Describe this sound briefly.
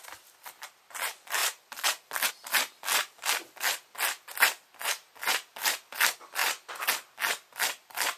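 Shiba Inu digging at a tatami mat.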